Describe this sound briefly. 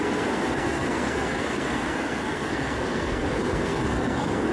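Ocean surf on a sandy beach: a steady wash of small breaking waves running up the sand and drawing back.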